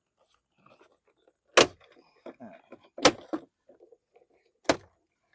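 Plastic push-pin clips of a 2009 Lincoln MKZ front door panel snapping out of the door as the panel is pulled off: three sharp snaps about a second and a half apart, with quieter knocks and scrapes between.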